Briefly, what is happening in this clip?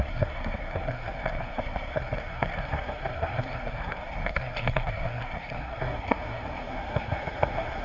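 Motorcycle engine running while riding on a gravel road, under heavy wind rumble on the microphone, with frequent small clicks and knocks.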